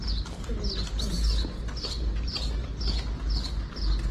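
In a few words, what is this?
bird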